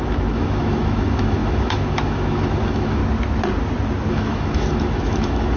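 A few sharp plastic clicks and taps from handling a toy RC helicopter and its transmitter, over a steady low hum. Two clicks come about one and a half seconds in and a louder one just past halfway, with fainter ticks near the end.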